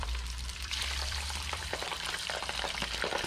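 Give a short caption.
Shishamo frying in shallow oil in a small pan.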